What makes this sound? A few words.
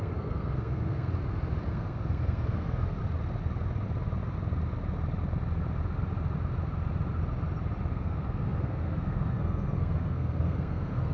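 motorcycle engine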